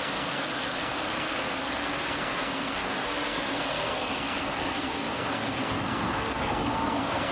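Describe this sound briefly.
Claas Lexion 540 combine harvester running under load while cutting and threshing oilseed rape: a steady, dense engine and machinery noise.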